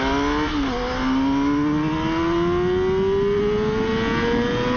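Yamaha R6 RJ15's inline-four engine through an Arrow slip-on muffler, accelerating hard under load. The pitch climbs steadily, dips briefly at a gear change about a second in, climbs again in a long pull, and drops at another upshift near the end, with wind rush underneath.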